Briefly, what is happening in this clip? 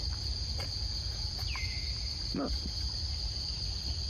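Insects droning steadily at one high pitch, over a low steady rumble.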